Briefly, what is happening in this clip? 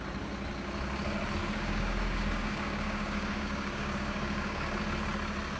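Radio-controlled Scania 8x8 model dump truck driving, giving a steady engine-like hum. The higher motor noise swells and eases a few times as it moves.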